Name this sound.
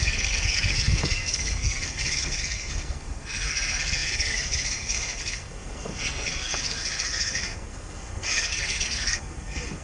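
fishing reel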